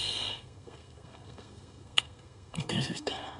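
A man's long breathy exhale through pursed lips, a hiss that stops about half a second in. A single click comes later, then a brief whispered vocal sound.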